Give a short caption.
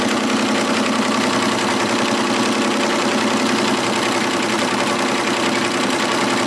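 Happy HCH PLUS multi-needle embroidery machine stitching at speed through latigo leather with a sharp-point needle: a steady, rapid mechanical clatter of the needle bar over a constant hum.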